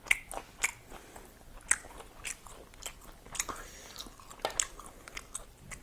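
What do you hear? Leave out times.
Close-miked eating of prawns.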